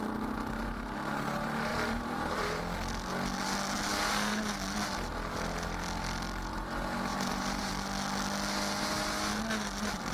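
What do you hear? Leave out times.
Datsun 510 race car's engine heard from inside the cabin at racing speed.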